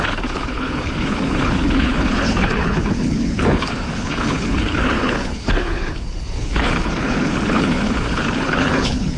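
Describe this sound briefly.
Mountain bike descending a dirt trail, heard from a helmet camera: a steady rush of wind and tyre noise with the bike rattling. The noise dips briefly a few times.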